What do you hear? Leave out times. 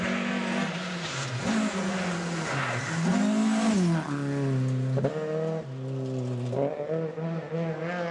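Rally car engine revving hard as it approaches along a forest stage, its pitch climbing and dropping again and again with gear changes and lifts of the throttle.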